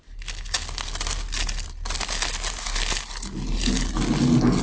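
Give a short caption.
Hands squeezing and crumbling a pile of thin soap shavings and flakes, a crisp crunching crackle that comes in repeated squeezes with short pauses between them.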